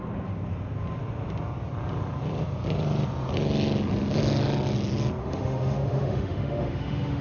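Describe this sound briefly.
Engine noise with a low, steady pitch and a ladder of overtones.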